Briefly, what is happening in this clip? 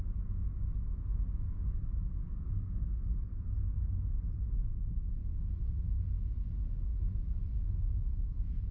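Steady low rumble of a Suzuki car driving along, its engine and tyre noise heard from inside the cabin.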